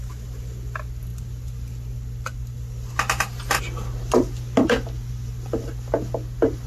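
Sharp clicks and light knocks of a tuner's plastic housing being handled and set down on a silicone work mat, in a cluster about halfway through, over a steady low hum.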